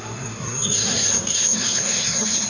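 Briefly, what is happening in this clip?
Kobelco SK330LC excavator working, its Mitsubishi six-cylinder turbo diesel running steadily beneath a continuous high-pitched metallic squeal.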